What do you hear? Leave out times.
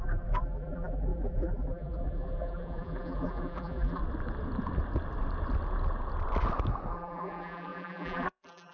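Rushing stream water, loud, with a heavy low rumble.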